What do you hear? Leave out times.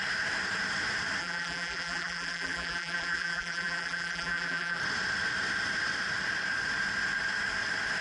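Kawasaki Ninja 300's parallel-twin engine running steadily at cruise, heard from the rider's helmet-mounted camera.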